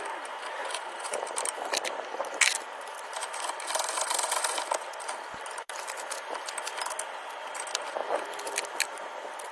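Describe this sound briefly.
Metal clicks, rattles and scrapes as a brake caliper bracket is handled and fitted over the front brake disc.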